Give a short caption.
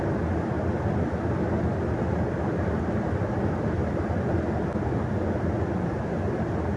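Steady rushing of flowing river water, an even unbroken noise with no distinct events.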